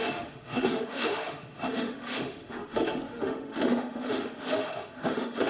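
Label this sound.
hand plane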